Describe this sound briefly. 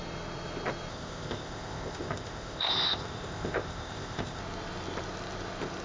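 Western Star semi-trailer's engine droning steadily in the cab, held in third gear (splitter direct) while the fully loaded truck descends a steep hill.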